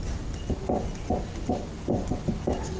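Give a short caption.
Fingers handling a small phone charger plug and its cable.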